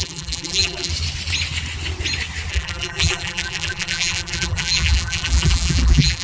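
Small birds chirping over and over, with a quick trill of short rising notes in the middle, over a steady low rumble.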